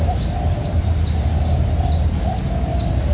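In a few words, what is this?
bird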